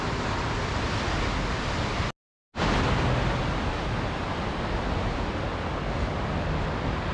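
Steady rushing of wind and ocean surf, with no other distinct sound. The noise cuts out completely for under half a second about two and a half seconds in, then resumes unchanged.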